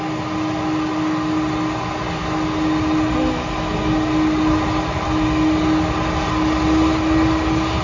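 A motor running with a steady hum, holding one constant low-pitched tone over an even rush of noise.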